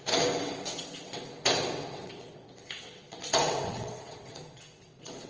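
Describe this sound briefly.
A door lock being unlocked with a key and the lever handle worked.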